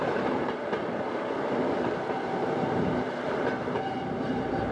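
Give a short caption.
Small rail motor car running along narrow-gauge track.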